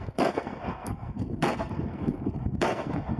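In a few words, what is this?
pistol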